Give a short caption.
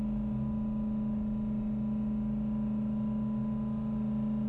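Engines of a Ford Shelby GT500 and a drag car at the starting line: a low idling rumble.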